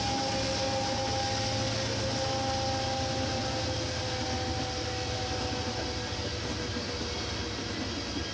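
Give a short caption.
Freight train passing.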